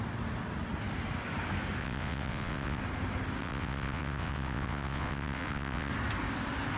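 A car's engine running steadily at low speed, a low hum with road and tyre noise, as the car rolls slowly.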